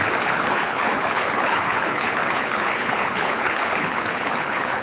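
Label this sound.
audience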